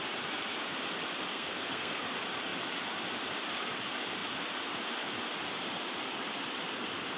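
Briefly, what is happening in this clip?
Mountain stream pouring over boulders in a small cascade: a steady, loud rush of white water close by.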